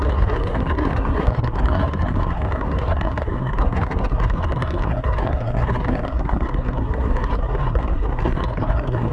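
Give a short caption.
Go-kart engine running at racing speed, heard on board the kart: a loud, steady drone.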